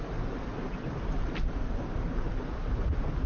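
A steady, even rush of outdoor wind and water noise, with a faint click about one and a half seconds in and a soft low thump near the end.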